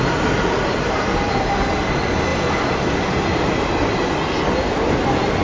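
Indian Railways passenger coaches rolling past close by: a steady, even rumble of steel wheels on the rails, with a faint thin whine running over it.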